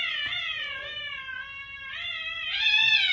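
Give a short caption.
Domestic cat yowling at another cat in a face-off: two long, wavering, drawn-out yowls.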